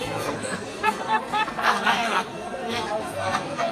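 Women's voices exclaiming excitedly over the background chatter of a crowded room, with high, swooping speech loudest from about a second in.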